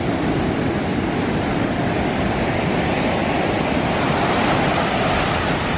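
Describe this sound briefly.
Ocean surf breaking on the shore and rocks: a steady, heavy rush of water with wind on the microphone.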